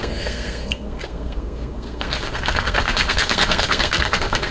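Plastic pickle pouch crinkling as it is handled and shaken: a quick, dense crackle of plastic that starts about two seconds in.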